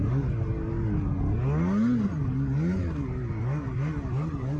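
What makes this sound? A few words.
snowmobile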